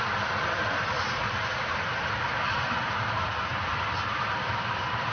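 Model train of woodchip hopper cars rolling past on the layout track: a steady rolling rumble of small metal wheels on rail that keeps an even level throughout.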